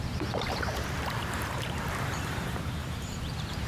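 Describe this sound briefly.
Calm lake ambience heard from a kayak: a steady low rumble with a few faint high chirps and scattered light knocks and taps from the boat.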